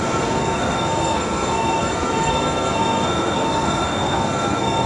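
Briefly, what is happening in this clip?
Drillship engine-room machinery running.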